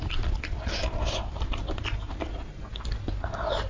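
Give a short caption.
Close-miked mukbang eating sounds: a person slurping Samyang instant noodles in spicy broth and chewing with wet mouth clicks.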